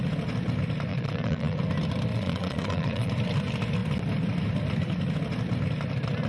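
An engine idling steadily, a low rumble with a fine even pulse throughout.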